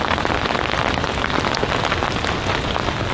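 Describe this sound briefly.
Freezing rain falling steadily, with many separate drops ticking sharply and irregularly on a nearby surface.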